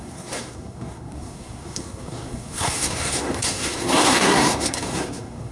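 A hand rubbing across the aluminium skin of a Cessna 140 aileron: one brief scraping swell about halfway through, with a sharp click just before it and light handling knocks around it.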